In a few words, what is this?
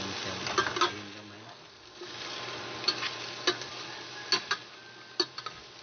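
frying food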